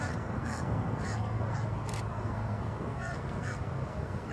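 Low, steady rumble of a Falcon 9 rocket climbing away overhead. Over it a bird calls in short repeated chirps, about two a second in runs, with one sharp click about two seconds in.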